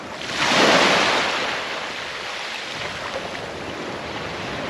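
Small waves washing onto a sandy beach, one wash swelling and fading away about a second in, over a steady low wash of surf.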